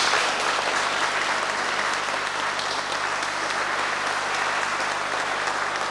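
Audience applauding, closing a minute of silence.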